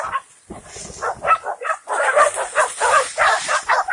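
A pack of hunting dogs barking and yelping in a rapid, overlapping chorus as they bay a wild boar.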